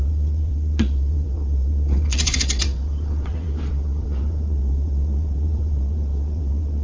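Torque wrench ratchet clicking as the turbo pedestal bolts are tightened toward 18 ft-lb: a single click about a second in, then a quick run of clicks about two and a half seconds in. A steady low hum runs underneath.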